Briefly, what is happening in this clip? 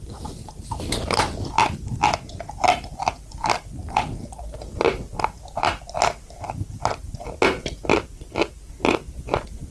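Close-miked chewing of dry white chalk.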